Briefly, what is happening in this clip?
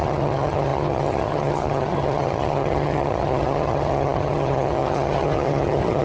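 SEPTA Broad Street Line subway train running through the tunnel: a steady rumble of wheels on rail.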